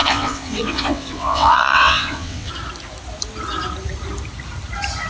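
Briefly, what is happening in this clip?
Wet sloshing and dripping as live Asian swamp eels are lifted and handled by hand in a plastic basin of water.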